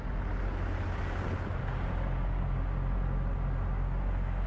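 Semi-truck diesel engine idling: a steady low rumble with an even hum underneath.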